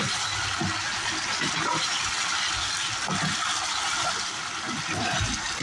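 Chicken pieces frying in oil and spice masala in a large metal pot, a steady sizzle, while a metal ladle stirs them and clinks against the pot a few times.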